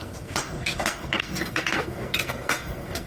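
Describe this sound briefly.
Hand-hammer blows on a handled top tool held against a red-hot steel axe head on a steel-post anvil.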